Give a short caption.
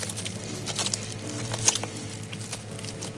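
Plastic bubble wrap crinkling and rustling as parcels are handled, cut with scissors and unwrapped, with scattered crackles and clicks.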